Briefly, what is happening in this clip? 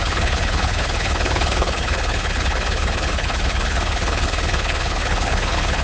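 Helicopter rotor noise: a steady, fast low chop under an even rushing hiss.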